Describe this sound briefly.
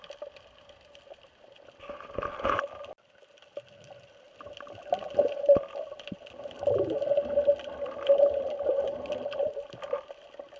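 Muffled underwater sound through a diving camera's housing: a steady faint hum, with louder swishes of moving water and knocks several times.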